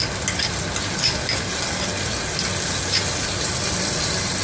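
Mutton sizzling steadily in a clay handi on a gas burner as curd is added, with a few light clicks of a spoon against the pot.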